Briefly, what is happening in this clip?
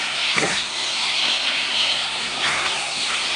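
Vacuum cleaner running, a steady airy hiss of suction, with occasional short knocks and rustles as the nozzle brushes a duvet.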